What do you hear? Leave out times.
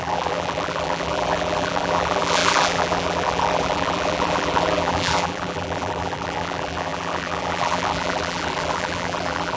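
Semi truck driving on a wet road, heard inside the cab.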